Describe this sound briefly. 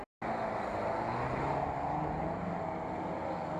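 Lada Niva's engine held at steady revs as it climbs a loose dirt slope, wheels spinning and throwing dust.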